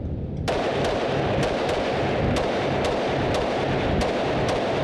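Competition pistol with a mounted optic firing a fast string of shots on an indoor range, starting just under a second in, about two shots a second. Echo off the range walls fills the gaps so the shots run together.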